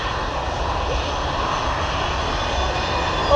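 Single-engine F-16 Fighting Falcon's jet engine on landing approach, still some way off: a steady rumbling roar, with a faint high whine coming in near the end as the jet closes in.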